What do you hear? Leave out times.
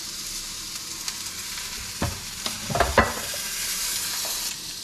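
Tomato slices sizzling steadily in hot oil in a frying pan.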